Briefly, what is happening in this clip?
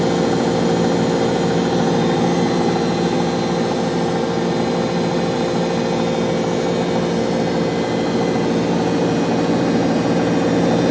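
Bosch WVT 1260 front-loading washing machine in its final spin, set to 1200 rpm.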